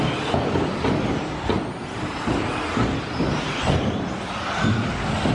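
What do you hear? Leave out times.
Electric 1/10-scale RC buggies racing on an indoor track: steady running noise with frequent clattering knocks from the cars landing and hitting the track.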